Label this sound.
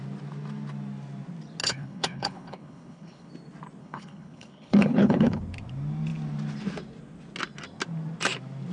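impact wrench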